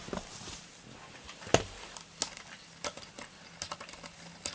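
A cat clawing a corrugated cardboard scratching board: irregular short scratchy rasps and clicks, with one louder knock about one and a half seconds in.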